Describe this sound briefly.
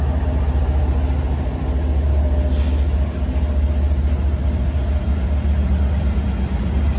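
Several BNSF diesel freight locomotives passing at close range, their engines running with a deep steady drone over rolling wheel and rail noise.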